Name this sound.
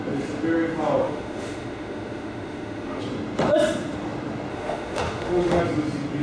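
breakfall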